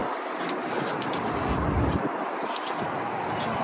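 Steady low outdoor hiss with light wind on the microphone, with a few faint clicks from the pickup's door handle and latch as the driver's door is pulled open.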